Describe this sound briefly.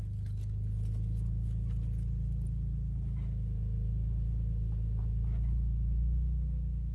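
Steady low vehicle rumble.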